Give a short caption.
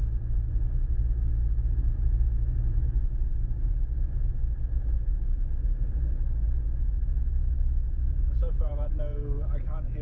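Cab noise of a 2002 Land Rover Defender 90 on the move, its Td5 five-cylinder turbodiesel running with a steady low drone under road rumble.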